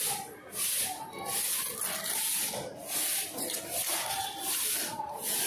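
Knife scraping and peeling the papery skin off an onion, a rhythmic series of short dry scrapes, about one and a half to two a second, with a sharp click about four seconds in.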